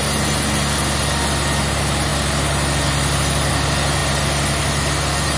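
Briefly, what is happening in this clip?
Band sawmill machinery running steadily with a low, even engine hum.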